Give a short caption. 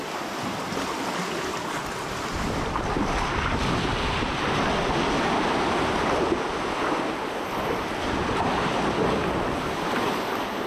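Choppy sea sloshing and splashing around a sit-on-top kayak and breaking against rocks, with scattered sharp splashes and wind buffeting the microphone.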